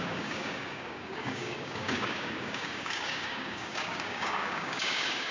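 Ice hockey play along the boards: skates scraping the ice, with several sharp knocks and thuds as players, sticks and the puck hit the boards.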